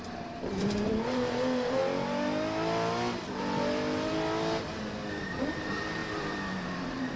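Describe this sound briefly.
Rally car engine heard from inside the cockpit, accelerating hard with the pitch climbing and dropping at each quick upshift.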